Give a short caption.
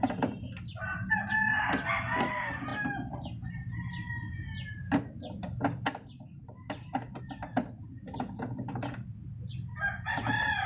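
A rooster crowing several times, with a few separate clucks between the crows, over a steady low background hum. Short clicks and knocks of a screwdriver working the screws of a CRT television's plastic back cover run between the crows.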